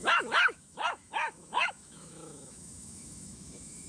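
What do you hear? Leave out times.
Golden retriever puppy barking in short, sharp yaps.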